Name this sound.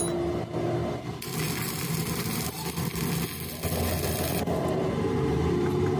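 machine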